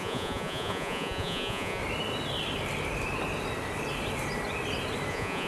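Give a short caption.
A songbird singing over a steady outdoor hiss.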